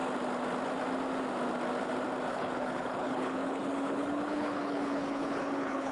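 Tractor engine running steadily beside a loaded potato trailer, its pitch creeping up a little about halfway through and then holding.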